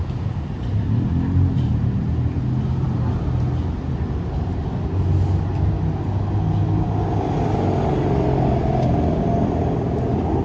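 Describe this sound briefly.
Street traffic: a steady rumble of engines.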